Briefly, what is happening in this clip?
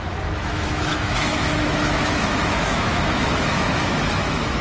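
Indian Railways electric locomotive and passenger coaches passing close by at slow speed.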